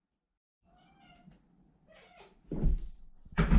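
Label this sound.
kitten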